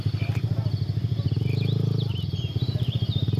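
Yamaha NMAX 155 scooter engine running under way, a steady rapid low throbbing with wind noise.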